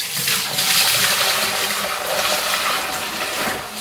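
Brine poured in a steady stream from a plastic pitcher into a 5-gallon YETI Loadout plastic bucket, splashing into the liquid already inside. The pour eases a little near the end as the pitcher empties.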